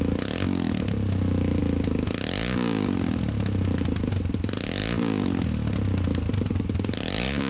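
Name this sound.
dirt bike exhaust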